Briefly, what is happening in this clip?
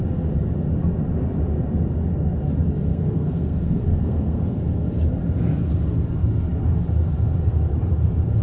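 A 1995 KONE inclined traction elevator car travelling, heard from inside the car as a steady low rumble, with a few light clicks.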